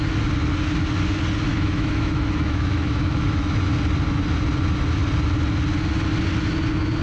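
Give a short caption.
Multirotor drone's brushless motors and propellers running steadily in flight, heard from a camera mounted on the frame.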